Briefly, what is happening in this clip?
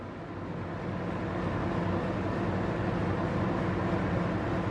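Diesel engines of a passenger train standing at the platform, idling.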